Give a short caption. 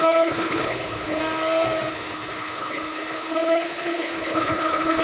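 Electric hand mixer running at a steady speed, its motor giving a constant whine, as the beaters cream butter and powdered sugar until soft and fluffy.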